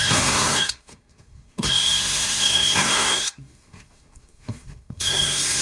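Power drill spinning a countersink bit in three short runs of about a second to a second and a half each, with silent gaps between, boring countersunk screw holes in a kitchen cabinet panel so the screw caps will sit flush.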